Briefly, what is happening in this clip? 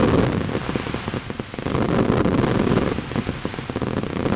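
Consumer fireworks firing a continuous, dense barrage of rapid crackling reports, with no break.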